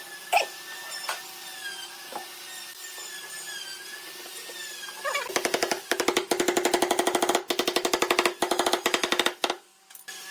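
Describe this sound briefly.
Workbench handling sounds: several sharp knocks of wooden pieces being tapped and set down.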